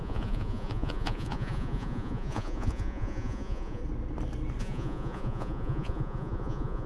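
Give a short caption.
Mercedes-Benz Citaro G articulated bus engine idling steadily while the bus stands still, with scattered light clicks.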